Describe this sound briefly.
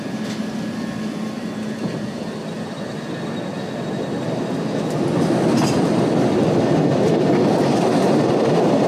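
Chicago 'L' electric rapid-transit train standing at the platform with a steady hum.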